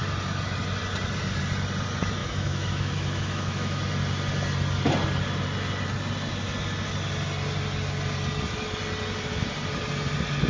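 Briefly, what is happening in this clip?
Kubota rice combine harvester's diesel engine running steadily as the tracked machine works through a wet paddy.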